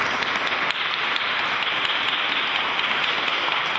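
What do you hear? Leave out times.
Congregation applauding, a steady dense clapping throughout.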